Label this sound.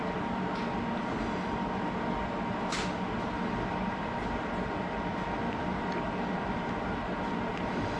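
machine hum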